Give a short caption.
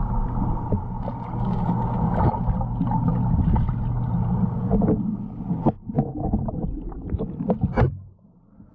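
Muffled underwater noise of churning pond water with a steady low hum, heard by a submerged camera.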